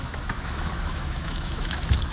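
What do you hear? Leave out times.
A herring cast net hauled aboard a small boat: water dripping and splashing off the mesh, and herring flopping in it, making many small sharp slaps.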